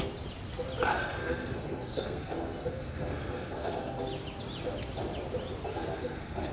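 A sharp plastic click about a third of half a second in, then handling rustles as a wiper blade's plastic adapter is fitted by hand, with birds chirping in the background.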